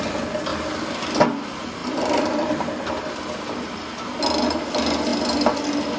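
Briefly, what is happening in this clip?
Felder FD250 mortiser running with its square mortise chisel fitted, its chisel and bit being plunged into wood to cut a square mortise. A steady motor hum runs under the scraping of the cut, with a few sharp knocks.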